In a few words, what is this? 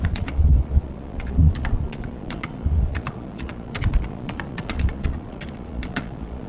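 tapping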